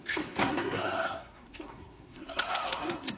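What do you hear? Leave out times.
Beetal goats bleating.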